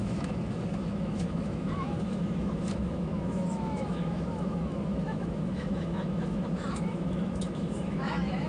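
Cabin noise of an Airbus A319 taxiing: a steady, loud low drone from the jet engines at idle thrust and the cabin air. Faint voices are heard under it.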